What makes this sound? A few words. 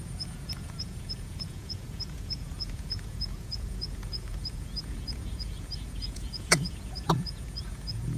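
chirping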